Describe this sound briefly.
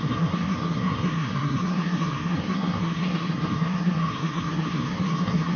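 Steady background hum and hiss, with a low drone and a fainter higher steady tone, unchanging and with no other sound.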